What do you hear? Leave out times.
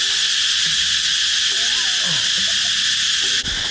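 Insects, crickets or cicadas, chirring in a steady high drone.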